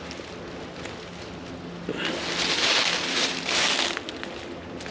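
Footsteps crunching through dry fallen leaves, a short run of steps about two seconds in, over a faint steady low hum.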